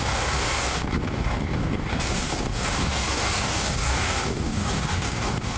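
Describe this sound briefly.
A pressure-washer spray wand hissing as it sprays a semi tractor's wheel and cab, over a steady engine drone.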